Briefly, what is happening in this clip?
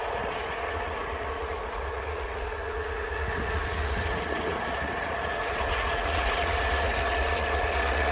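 Ludmilla diesel locomotive approaching under power.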